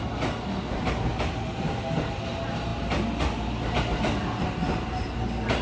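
JR West 223 series 2000 electric multiple unit departing and rolling past, a steady low rumble broken by sharp wheel clicks over rail joints, about ten of them at uneven spacing.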